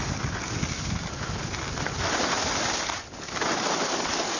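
Skis sliding and scraping over packed snow, a steady hiss that swells twice in the second half, over a low rumble of wind on the microphone.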